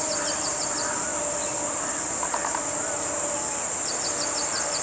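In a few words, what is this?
insects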